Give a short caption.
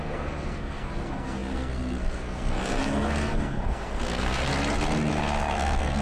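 Single-engine light plane of the Piper Cub type flying low past, its engine and propeller sound rising and falling in pitch as the throttle is worked and the plane passes.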